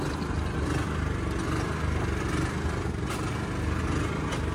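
An engine on a fishing boat running steadily with a low, even hum, with a couple of faint brief ticks over it.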